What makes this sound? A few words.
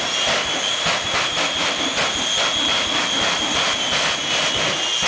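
jet engine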